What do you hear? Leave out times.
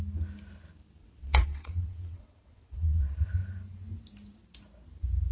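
Close-miked eating sounds: chewing and slurping of flat yellow noodles from beef meatball soup.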